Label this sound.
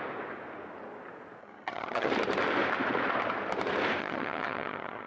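bangs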